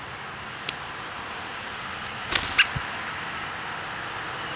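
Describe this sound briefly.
Outdoor ambience: a steady high-pitched whine over a faint hiss.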